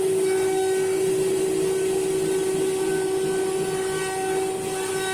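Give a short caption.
CNC router spindle running with a steady high whine while its small bit carves a design into a wooden board, with a rough cutting noise underneath.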